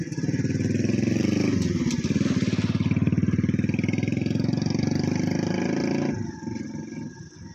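A motorcycle engine running close by, its pitch dropping and rising again a couple of times as it changes speed, then falling away sharply about six and a half seconds in.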